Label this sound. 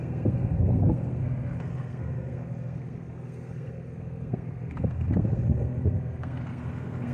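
freight train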